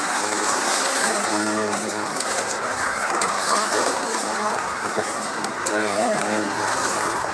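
Mowrator S1 battery-powered remote-control mower running over rough ground: a steady hum from its electric motors that drops away and returns, shifting slightly in pitch, over a continuous rushing noise from the spinning deck.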